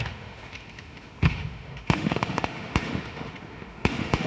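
Aerial firework shells bursting: about five sharp bangs at irregular intervals, with quick crackling and popping between them.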